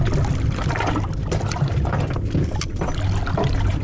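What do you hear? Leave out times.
On a fishing boat: a steady low engine hum under irregular water sloshing and splashing, with scattered knocks and clicks.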